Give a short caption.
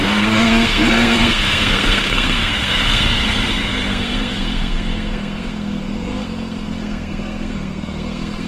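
Honda CRF150R's four-stroke single-cylinder engine revving hard, its pitch climbing again and again as the dirt bike accelerates up through the gears.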